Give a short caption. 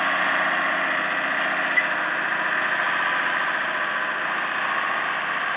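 New Holland 8560 tractor's diesel engine running steadily under load while pulling a reversible plough through the soil.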